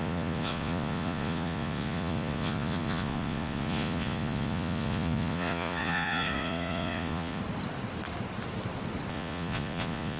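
A rooster crows once, a long call in several segments about five and a half seconds in, over a steady low background rumble with scattered small clicks.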